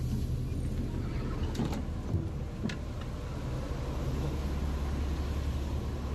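City bus's diesel engine idling with a steady low rumble under an even hiss of rain. A few short knocks come about two to three seconds in as the bus's rear doors open and a passenger steps off.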